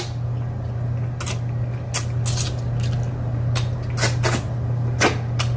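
Close-miked eating sounds: wet lip smacks and sucking as meat is eaten off a neckbone held to the mouth, about ten sharp smacks at uneven intervals. A steady low hum runs underneath.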